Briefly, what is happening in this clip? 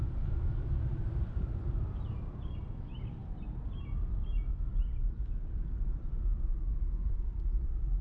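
Steady low wind and road rumble from a bicycle ride.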